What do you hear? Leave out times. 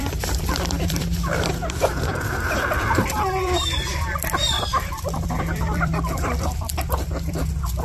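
A flock of black chickens, hens and roosters, clucking as they forage.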